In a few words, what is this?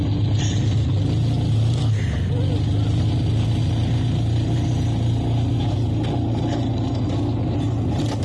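utility vehicle engine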